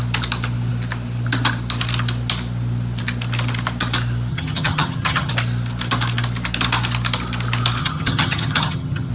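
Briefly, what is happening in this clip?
Typing on a computer keyboard in bursts of quick keystrokes separated by short pauses, over a steady low hum.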